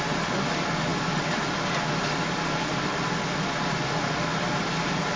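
Steady room tone in a small classroom: a low, even hum with hiss, of the kind made by ventilation or air conditioning.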